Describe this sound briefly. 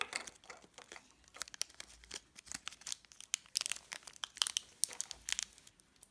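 A thin plastic blind bag crinkling and tearing as it is pulled open by hand, with many irregular small crackles.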